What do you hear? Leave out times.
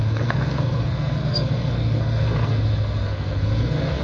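Lifted GMC full-size SUV's engine running at low revs while crawling over rocks, its pitch stepping up and easing back down several times as the throttle is worked. A few sharp clicks sound now and then.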